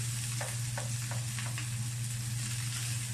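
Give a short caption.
Ground pork with onion and garlic sizzling in a nonstick frying pan while a spatula stirs and scrapes it, with occasional sharp clicks of the spatula against the pan. A steady low hum runs underneath.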